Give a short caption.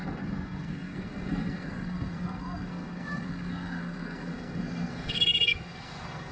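Wind on the microphone and road noise from a bicycle ride, with motor traffic passing.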